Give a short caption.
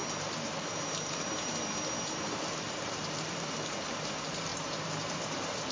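Looftlighter electric charcoal lighter blowing a steady hiss of superheated air into lump charcoal, with a faint motor whine and scattered light ticks from the sparking charcoal.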